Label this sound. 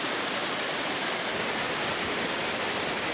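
waterfall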